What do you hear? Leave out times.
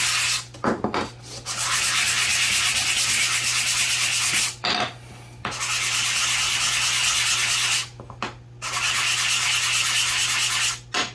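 A small wooden puzzle piece rubbed by hand back and forth on a sheet of sandpaper, softening its sharp edges.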